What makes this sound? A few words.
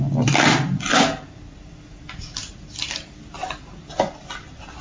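snack packaging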